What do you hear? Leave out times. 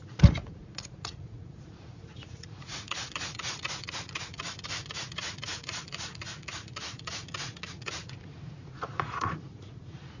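Trigger spray bottle of all-purpose cleaner squeezed rapidly and evenly, misting over a vinyl doll in two long runs of sprays, with a single thump in the pause between them.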